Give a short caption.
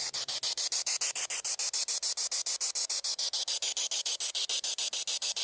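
Spirit box radio sweeping through stations.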